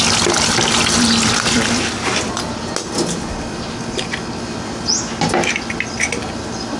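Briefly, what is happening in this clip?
A metal fork beating eggs in a china bowl: fast runs of clinks as the tines strike the bowl, with short pauses between the runs.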